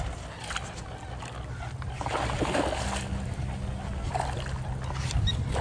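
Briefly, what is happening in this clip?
A hooked largemouth bass splashing at the surface as it is fought to the boat, over a low steady rumble.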